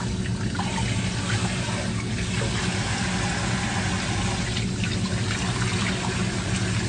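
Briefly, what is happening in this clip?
Tap water running into a stainless-steel kitchen sink while a pot and pan are scrubbed and rinsed by hand.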